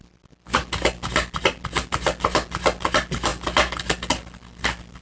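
Tarot cards being shuffled by hand: a quick run of short card clicks and riffles, several a second, starting about half a second in and stopping briefly just before the end.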